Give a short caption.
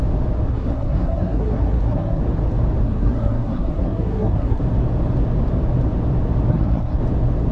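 Steady engine drone and road noise heard inside the cab of a new HGV truck cruising at speed. The diesel engine makes a low, even hum over the tyre and wind rumble, with no change in pitch.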